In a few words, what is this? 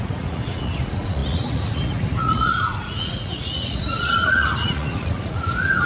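bird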